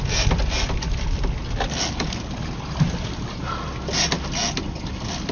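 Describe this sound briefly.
Steady low rumble of a boat at sea, with wind on the microphone and a few short bright splash-like noises scattered through.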